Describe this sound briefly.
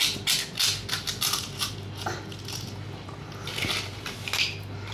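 Dry papad and puffed fryum snacks crackling and snapping as a baby grabs them from a bowl and bites them.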